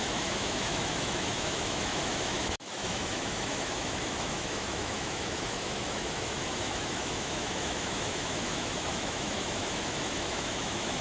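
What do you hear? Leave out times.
Steady rush of a mountain stream tumbling over rocks.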